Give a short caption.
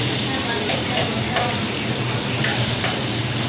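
Battered fish pieces deep-frying in a large wok of hot oil: a steady sizzle, with a few light clicks.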